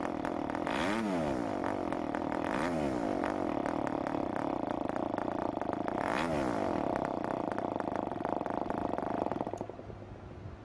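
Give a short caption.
PAW 40 model diesel (compression-ignition) engine running at full speed on a bench test stand, turning a 12x5 propeller on break-in fuel.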